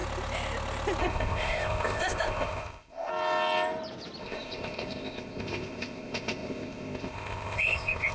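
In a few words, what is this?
toy train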